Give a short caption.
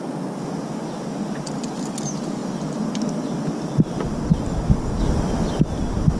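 A steady low hiss of open-air ambience with a few faint clicks.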